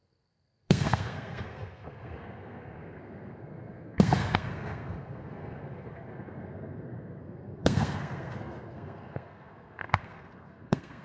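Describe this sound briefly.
Aerial fireworks shells bursting.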